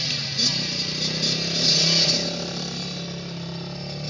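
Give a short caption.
Suzuki 400cc ATV's single-cylinder engine running steadily.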